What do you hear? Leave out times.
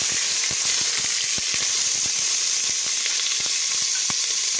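Mutton pieces searing in hot oil with fried onions in a pressure cooker: a loud, steady sizzle dotted with many small crackles and pops as the meat is stirred with a wooden spoon.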